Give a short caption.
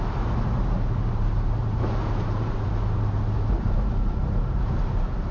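2020 Porsche 718 Boxster base's turbocharged flat-four engine running on the move.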